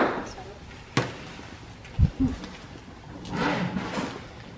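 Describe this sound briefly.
Lasso ropes swung and thrown at a dummy roping steer.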